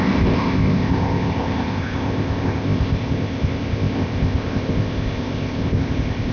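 Passenger express train running, a steady rumble and rattle of wheels on rail heard from inside the moving coach.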